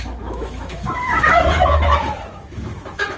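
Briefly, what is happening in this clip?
Barnyard poultry calling.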